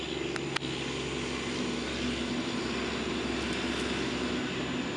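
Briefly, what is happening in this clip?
Engine drone of a propeller aircraft passing overhead.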